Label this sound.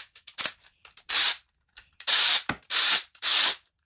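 electric ratchet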